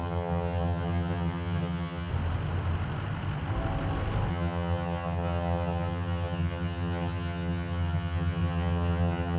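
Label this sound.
road traffic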